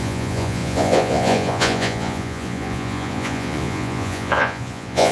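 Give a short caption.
Metal cooking utensils clattering and scraping against a pan, with sizzling. A steady kitchen noise comes first.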